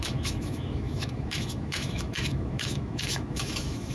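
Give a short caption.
A deck of tarot cards being shuffled by hand: a faint run of irregular soft clicks and snaps as the cards slide and tap together.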